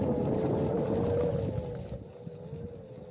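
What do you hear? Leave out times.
Onewheel electric board's hub motor whining with a steady tone that wavers slightly in pitch with speed, over rough rolling noise.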